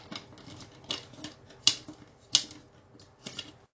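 Small plastic bags of resin diamond-painting drills being handled, giving a handful of sharp crinkles and clicks about a second apart. The sound cuts off suddenly near the end.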